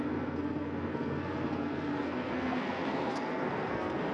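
Steady motor-vehicle drone over a hiss of street traffic, with a low engine hum that drops slightly in pitch about halfway through.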